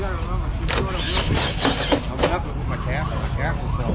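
Indistinct voices of several people talking, no clear words, over a steady low rumble, with two sharp clicks about one second and two and a half seconds in.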